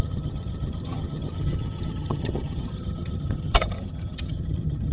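Low, steady rumble of wind buffeting the microphone, with two or three light clicks a little before the end.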